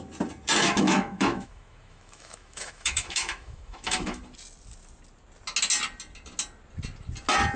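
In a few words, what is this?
hand tools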